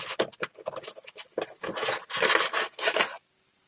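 Paper mache star scraping and rustling against the surface as it is turned and slid about into position, in irregular strokes that stop about three and a half seconds in.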